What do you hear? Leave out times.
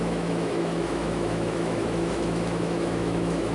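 Steady machine drone with several low tones held unchanged throughout.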